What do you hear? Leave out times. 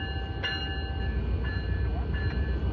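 NCTC Coaster commuter train arriving, its Siemens Charger diesel locomotive running underneath.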